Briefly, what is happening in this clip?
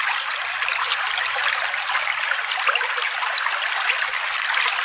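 Steady trickling, bubbling water, an even fizzy crackle with no deep sound in it.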